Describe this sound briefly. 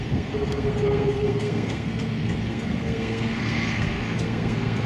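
Airbus A319 jet engines at takeoff thrust, a loud steady rushing roar as the airliner climbs away.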